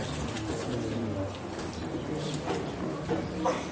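Low, indistinct voices murmuring, with a couple of short clicks in the last second and a half.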